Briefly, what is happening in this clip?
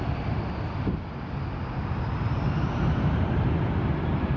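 Jet airliner flying past.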